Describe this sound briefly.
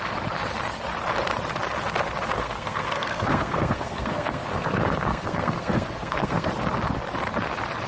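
Passenger train running at speed, heard from on board: a steady rush and rattle of wheels, track and wind, full of small clicks.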